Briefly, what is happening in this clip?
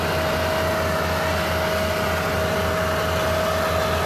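Tractor diesel engine running steadily under heavy load, towing a fully loaded sugarcane trolley, with a steady whine above the engine note.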